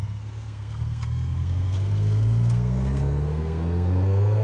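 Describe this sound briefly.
2022 Subaru WRX's turbocharged flat-four, heard through an Invidia R400 cat-back exhaust, accelerating past.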